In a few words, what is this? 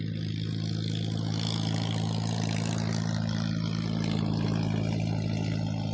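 engine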